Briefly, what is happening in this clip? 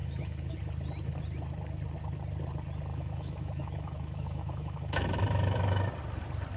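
Mercury outboard motor running steadily at a slow cruise, a low even hum.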